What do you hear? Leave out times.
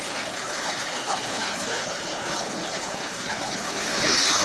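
Chatter of a crowd with children's voices around a slow-moving vintage fire truck.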